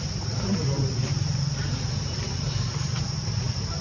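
Steady, high-pitched insect chorus, with a low steady rumble beneath it.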